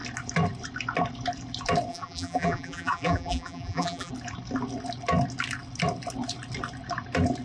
This audio is of a large mixer being used in a bakery. This is the sound of butter and oil being mixed together.
Georgia, United States of America